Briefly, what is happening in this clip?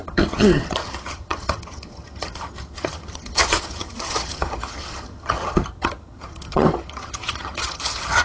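Trading-card box being unsealed and opened by hand: packaging crinkling and tearing, with a scatter of short sharp clicks and rustles as the box is handled.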